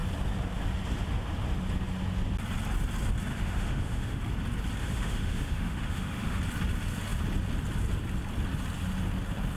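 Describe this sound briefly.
Kubota DC108X combine harvester's diesel engine running steadily with a constant low hum, over a dense mechanical noise.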